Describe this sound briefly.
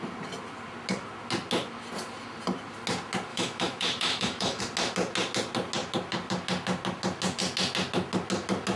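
Rapid hammering.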